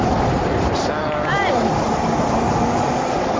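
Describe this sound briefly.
Loud, steady wind rushing over the microphone of a camera carried on a moving electric bike.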